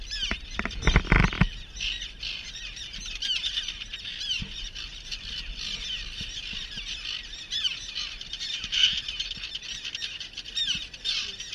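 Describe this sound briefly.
Dense chorus of common terns calling over their nesting colony, many short harsh calls overlapping without pause.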